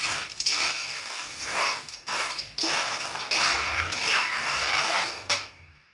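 Crisp fried nylon sago, potato sticks and banana sev rustling as a perforated metal spoon tosses them in a steel bowl. The mixing comes in a series of short strokes that stop about five and a half seconds in.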